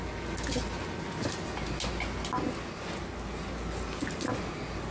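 Light clicks and taps of hands handling and reconnecting the bare ends of an exhaust fan's capacitor wires, the sharpest tick about halfway through, over a low steady hum.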